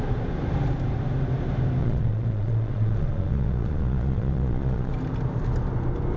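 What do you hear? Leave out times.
Ford Focus ST engine heard from inside the cabin under hard track driving, its pitch climbing steadily, breaking at gear changes and climbing again several times, with a drop as the car slows for a corner, over a steady rush of tyre and wind noise.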